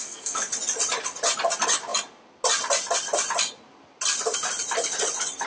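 Wire whisk beating egg-yolk sabayon in a stainless steel bowl: a fast, rattling run of clicks as the wires strike the metal, stopping briefly twice, a little after two seconds in and just before four seconds.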